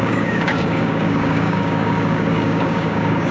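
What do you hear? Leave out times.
JCB 3DX backhoe loader's diesel engine running steadily under hydraulic load as the loader bucket tips soil into a truck body, with a handful of short knocks along the way.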